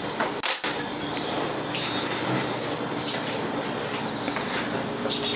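Steady high-pitched drone of an insect chorus from outside, with one short sharp click about half a second in.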